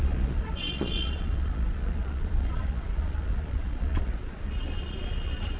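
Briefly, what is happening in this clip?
City street traffic: a steady, heavy engine rumble from vehicles close by, with passers-by talking in the background.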